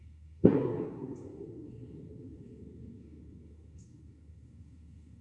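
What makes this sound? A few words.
bang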